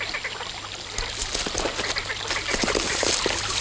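Scattered short clicks and brief squeaks over a steady low hum, growing busier after about a second.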